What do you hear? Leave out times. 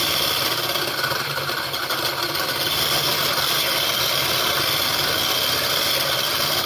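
Electric whisk running steadily in a plastic beaker, its wire whisk rattling against the sides as it beats egg white and sugar into meringue.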